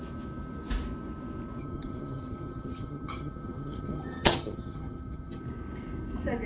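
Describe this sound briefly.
Steady hum of a double-deck regional train standing at a platform, heard from inside the carriage, broken by several sharp knocks and clunks.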